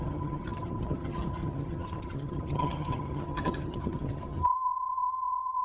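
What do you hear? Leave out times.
Wind buffeting the microphone over a steady hum, with scattered small knocks.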